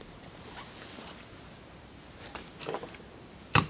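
A wire splice and its heat-shrink tubing being handled on a workbench: a few faint rustles and clicks, then a sharp, louder click near the end.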